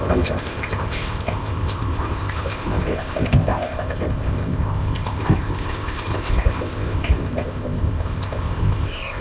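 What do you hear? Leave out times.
Twin outboard motors running at slow trolling speed, a steady low rumble with water washing past the hull.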